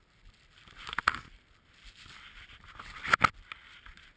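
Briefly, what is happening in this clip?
Mountain bike riding fast down a loose gravel track: a steady crunch and hiss of tyres on stones, broken by many sharp clicks and knocks as the bike rattles over bumps.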